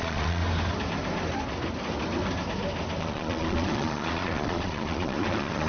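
Small bus's diesel engine running, heard from inside the cabin as a steady low drone; it swells briefly about half a second in, then settles quieter.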